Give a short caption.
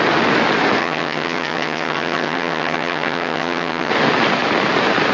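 Steady rain falling on plants, roofs and wet paths.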